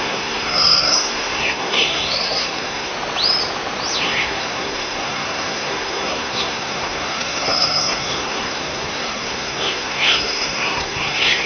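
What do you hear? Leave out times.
Outdoor ambience.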